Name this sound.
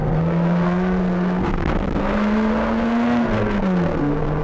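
car engine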